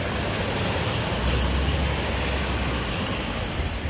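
A car driving through a flooded street, its tyres hissing and spraying through standing water. The noise swells with a low rumble about one and a half seconds in, then fades as the car passes.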